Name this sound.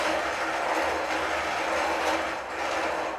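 plastic gears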